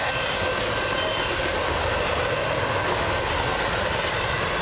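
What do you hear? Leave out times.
Intermodal freight train of double-stacked container and trailer cars rolling steadily past, with continuous wheel-on-rail rumble and clatter. A thin, steady high tone runs through it the whole time.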